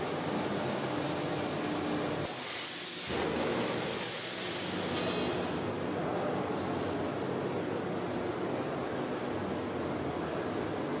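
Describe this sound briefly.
Automatic pipe-drilling machine and its drives running with a steady rushing noise.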